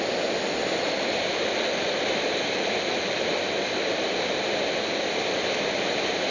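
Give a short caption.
Small waterfall of a mountain torrent pouring into a rock pool.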